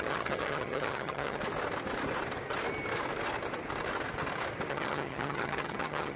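Firecrackers packed inside a burning Dussehra effigy going off in rapid succession, a dense crackling and popping that merges into a steady rushing din.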